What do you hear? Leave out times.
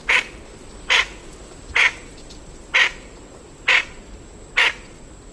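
Plain chachalacas giving loud, harsh, raucous calls in rapid bouts of clustered notes, with a fainter bout between them.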